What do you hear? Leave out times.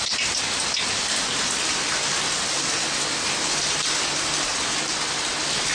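Steady rain falling, as an even hiss.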